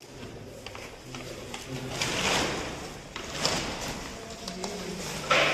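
A few scrapes and rustles of papers and boxes being handled, the loudest near the end, over faint background voices.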